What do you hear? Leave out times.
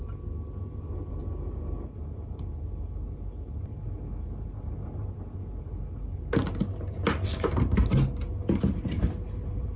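Tableware being handled and set down on a wooden tray: ceramic plates, a pot and a glass dish knocking and clinking.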